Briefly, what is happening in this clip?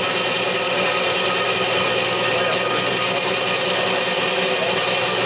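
Bianco 330SA band saw cutting through square steel tubing: the blade runs steadily through the metal with a continuous rasping hiss, over which a faint whine slowly drops in pitch.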